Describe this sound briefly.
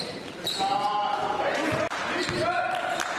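Indoor basketball game: a basketball bouncing on the gym floor among voices, echoing in a large hall.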